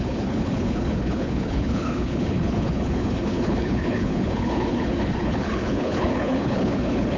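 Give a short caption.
Train rolling past on the shoo-fly detour track: a loud, steady rumble of wheels on rail that holds level throughout.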